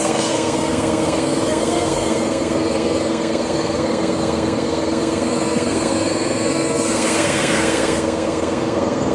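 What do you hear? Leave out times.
Oxy-fuel torch hissing as it heats rusted subframe hardware.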